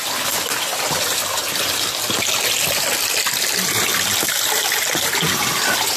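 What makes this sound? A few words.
stream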